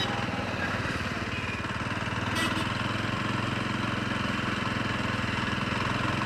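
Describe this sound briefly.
Jawa Perak's single-cylinder engine running steadily as the motorcycle is ridden at town speed, with wind and road noise.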